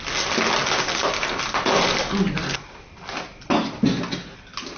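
A crisp packet crinkling as it is opened, then the crunching of potato crisps being bitten and chewed in a few sharp bites.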